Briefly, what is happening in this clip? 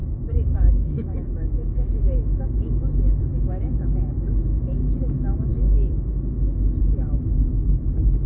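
Steady low engine and road rumble heard inside a car driving slowly in town traffic.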